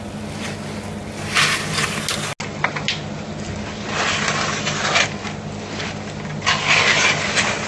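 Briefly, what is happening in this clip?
Spoon folding crushed walnuts through thick cake batter in a plastic mixing bowl.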